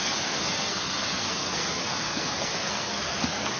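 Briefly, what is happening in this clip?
Waterfall pouring down a rocky channel into a pool: a steady rush of falling water that grows gradually louder as it is approached.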